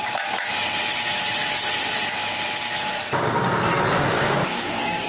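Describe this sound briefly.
Glass milk bottles being washed: a motor-driven rotating bottle brush scrubbing inside the glass, water jets rinsing, and water pouring and splashing in a tub, changing abruptly between these several times. A few sharp knocks of glass are heard along the way.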